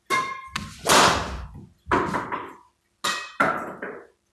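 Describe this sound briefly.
Badminton smashes.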